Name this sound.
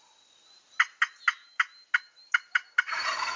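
turkey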